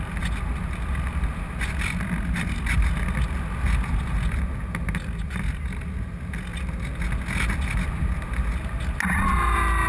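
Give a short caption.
Steady low rumble of air rushing over a GoPro camera riding on a Parkzone Radian Pro RC motor glider in flight.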